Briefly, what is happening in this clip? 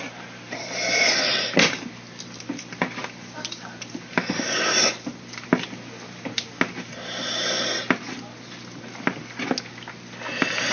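Tortoise biting and chewing shredded food on a plastic tray: irregular sharp clicks and crunches.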